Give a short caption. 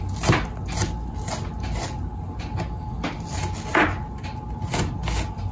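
Kitchen knife dicing red onion on a plastic cutting board.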